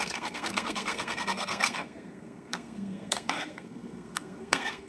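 Metal spoon scraping quickly around a plastic bowl, beating egg yolk into milk. The fast strokes stop about two seconds in, followed by a few single strokes.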